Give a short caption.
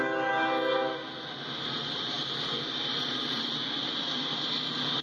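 Freight train passing at a grade crossing.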